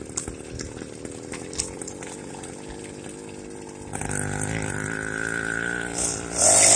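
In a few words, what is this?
small engine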